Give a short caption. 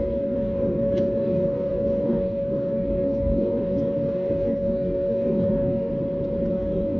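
Airbus A321neo cabin noise while taxiing after landing: a steady low drone of the idling engines and cabin air with a constant mid-pitched whine over it, and a few faint clicks.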